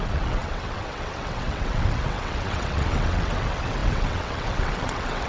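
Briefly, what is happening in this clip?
Steady rushing outdoor background noise picked up by a nest-camera microphone.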